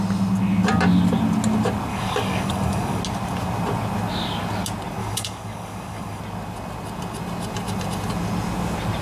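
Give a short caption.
Small hand socket ratchet clicking in quick runs as nuts are tightened onto the carburetor bolts of an air cleaner base plate.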